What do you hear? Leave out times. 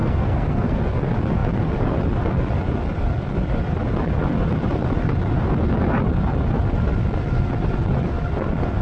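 Electric bike riding at speed, wind rushing over the microphone with a faint steady whine from the motor underneath.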